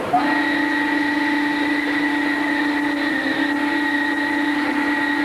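Steam locomotive whistle blowing one long, steady chord lasting about five seconds, starting about half a second in.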